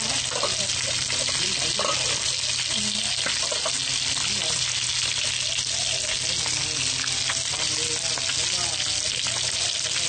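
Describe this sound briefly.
Salted cá mè fish frying in hot oil in a wok, the oil sizzling and crackling steadily around the browned, nearly done pieces.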